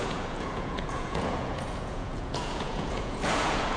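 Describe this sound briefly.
Badminton rackets striking a shuttlecock in a rally.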